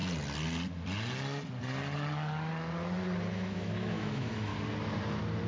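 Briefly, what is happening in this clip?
Wreck-race car engines revving hard, the pitch dipping and climbing again as the cars accelerate.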